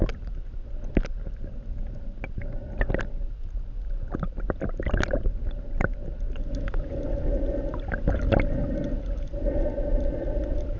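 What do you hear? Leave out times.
Underwater sound picked up through a GoPro Hero 3's waterproof housing while snorkelling: water sloshing and gurgling around the camera.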